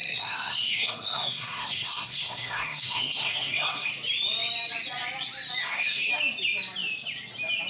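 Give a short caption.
Many caged songbirds singing at once: a dense, overlapping chorus of chirps, trills and whistles.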